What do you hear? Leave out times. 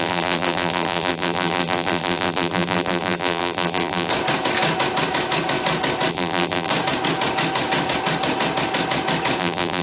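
CNY computerized embroidery machine stitching a test design, its needle running in a fast, even stream of strokes over a steady motor tone.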